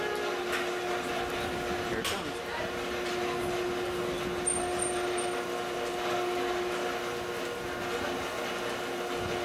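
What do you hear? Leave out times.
Lifeboat davit winch running with a steady mechanical hum of several held tones over a noisy background, as the lifeboat is hoisted.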